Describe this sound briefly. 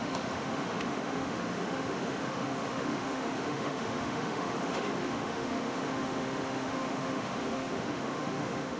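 A machine running steadily: a constant drone with several held tones.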